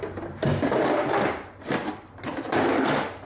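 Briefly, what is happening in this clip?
Blow-molded plastic tool cases and tools being moved about in a toolbox drawer.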